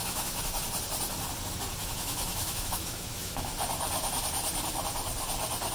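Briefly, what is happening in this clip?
A graphite pencil scratches on paper in quick, steady back-and-forth shading strokes, laying down a very dark gray tone.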